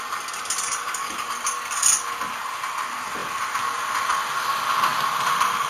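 JECO model SJ Hg electric locomotive running along model railway track, a steady rattling whir that grows louder as it passes close by, with one sharp click a little over one and a half seconds in.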